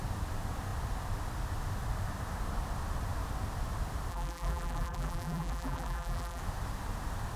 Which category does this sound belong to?
Soundscapes > Nature